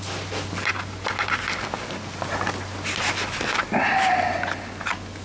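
Scattered light clicks and rustles from hands handling the camera and the syringe, over a low steady hum.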